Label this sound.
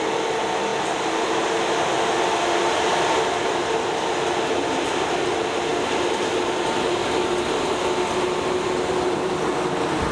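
electric locomotive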